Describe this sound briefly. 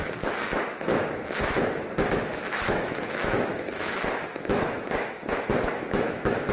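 Aerial fireworks going off in a rapid, near-continuous string of bangs and crackles.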